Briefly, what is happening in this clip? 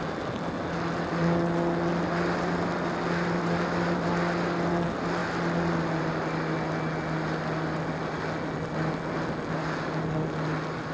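E-flite Apprentice's electric motor and propeller running in flight, heard up close: a steady buzzing whine whose pitch shifts slightly a few times, with wind rushing past.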